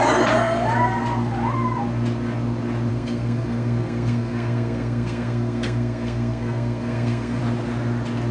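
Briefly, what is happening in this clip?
A forceful exhalation blown hard into a handheld spirometer's mouthpiece during a pulmonary function test: a sharp click.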